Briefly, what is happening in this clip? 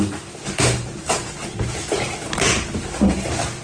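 A small cardboard parcel being cut and torn open by hand: a series of sharp rips and crackles of packing tape and cardboard flaps.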